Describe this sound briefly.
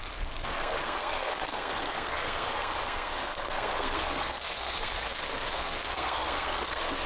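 Stream water running, a steady rushing and trickling noise.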